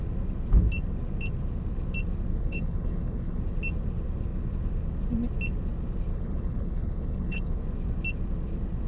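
A car idles with a steady low rumble. About half a second in there is a single loud car-door thud. Short high beeps sound now and then at irregular intervals.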